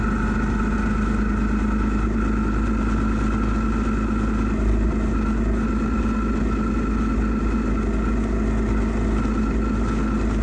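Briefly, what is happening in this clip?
2012 Yamaha V Star 950's V-twin engine running at a steady cruise, its pitch holding level, with wind rumbling on the crash-bar-mounted action camera's microphone.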